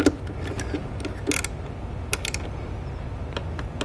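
Scattered light metal clicks and ticks of a hex key working the two water bottle cage bolts on an aluminium e-bike down tube, about six irregular clicks with quiet between them.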